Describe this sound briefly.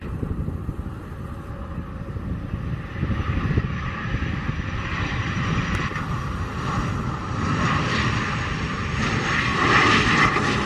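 Rear-mounted turbofan engines of a Bombardier Challenger business jet running on the runway.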